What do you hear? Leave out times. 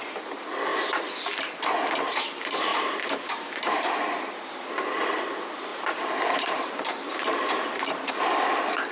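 Irregular clicks and small knocks from hand work on a motorcycle's front brake during bleeding.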